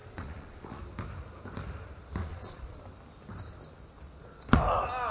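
Basketball bouncing on the court roughly every half second, with short high squeaks in the middle. About four and a half seconds in there is a louder bang followed by a brief shout.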